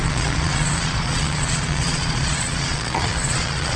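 Spinning reel being cranked steadily as line is retrieved, giving a steady low whir from its gears, with a faint click about three seconds in.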